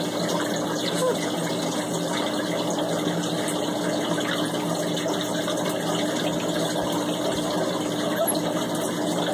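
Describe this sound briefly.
Great Dane puppy whining for attention.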